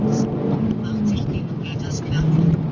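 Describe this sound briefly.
A 4th-generation Camaro's LS1 V8 heard from inside the cabin, pulling and backing off again and again through a slalom run, its pitch rising and dropping repeatedly.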